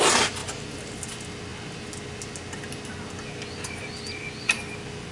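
A short scrape, then a single sharp metallic click near the end, as a tool works the retaining clip off a U-joint bearing cap on a Toyota 4Runner driveshaft yoke.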